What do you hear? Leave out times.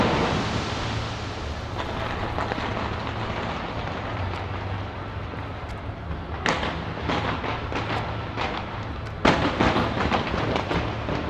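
Fireworks display going off.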